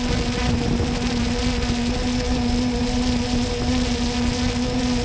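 Quadcopter drone's motors and propellers running at one steady pitch, a constant buzzing hum over a rushing noise, picked up by the camera on the drone itself.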